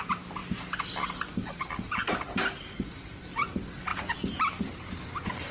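Dry-erase marker squeaking and scratching in many short strokes across a whiteboard as words are handwritten.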